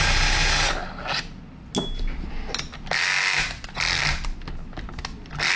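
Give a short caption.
Cordless drill/driver spinning the long socket-head cap screws into the air impact's housing through a long hex-bit extension, in about eight short bursts. Its motor whine rises and falls with each burst, and there are a few small metallic clicks between them.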